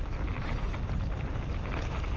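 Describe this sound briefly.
Mountain bike descending fast on a dirt trail: a steady rush of tyre and wind noise on the camera's microphone, with occasional short knocks from the bike over rough ground.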